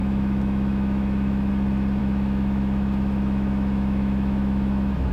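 Ford Transit diesel engine running steadily at raised revs during a static diesel particulate filter regeneration. Near the end its steady note breaks and the revs drop as the regeneration winds down.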